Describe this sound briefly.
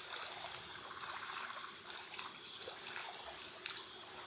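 Insects, crickets among them, trilling in a steady high-pitched chorus that pulses rhythmically.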